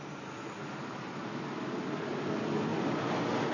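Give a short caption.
A motor vehicle driving past.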